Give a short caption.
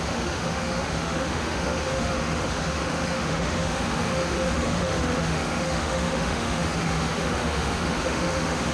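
Petit Accutrac 360-I touchless car wash spraying a car: a steady rush of high-pressure water jets over a constant machine hum.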